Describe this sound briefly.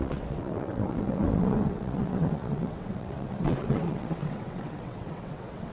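Heavy rain falling steadily.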